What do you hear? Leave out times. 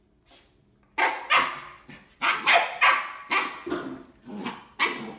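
A puppy barking and yapping in quick runs of short, high barks, in three bouts after a quiet start.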